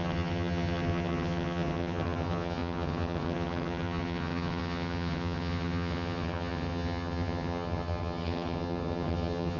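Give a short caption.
Steady noise of surf breaking and washing up the beach, with wind rumbling on the microphone.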